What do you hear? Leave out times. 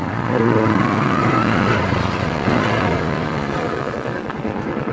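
Yamaha R15 single-cylinder motorcycle engine running at low speed.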